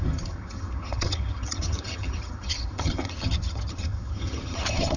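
A plastic trim tool scraping and prying along the aluminium window trim strip of a car door, with scattered sharp clicks as the trim's plastic retaining clips pop. One sharp click comes about a second in, and the loudest clicks come near the end.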